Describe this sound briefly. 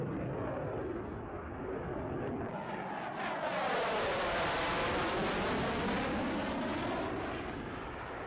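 Fighter jet engines running at high power through low airshow passes: continuous, loud jet noise.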